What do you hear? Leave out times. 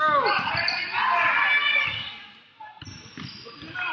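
Basketball being dribbled and bouncing on a hardwood gym floor, with sneakers squeaking and players and spectators shouting, all echoing in a large gym.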